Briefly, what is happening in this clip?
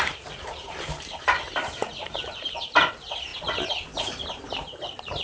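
A chicken clucking.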